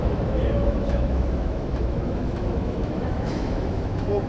28.06.2009 16:50, ostbahnhof entry hall, coversation at the waiting room about various aspects of life (& death)